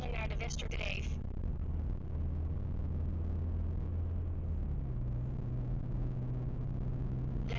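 Car engine and road noise heard from inside the moving car: a steady low drone whose pitch steps up about two-thirds of the way through.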